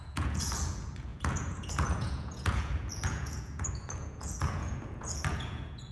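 Basketball dribbled hard on a hardwood gym floor, a bounce about every half second, with sneakers squeaking as the players move; the impacts echo in the large hall.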